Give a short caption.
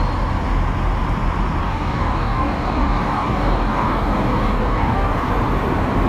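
Kyoto Municipal Subway Tozai Line 50 series train running through the tunnel, heard from inside the car: a loud steady rumble of wheels and running gear with a faint high whine.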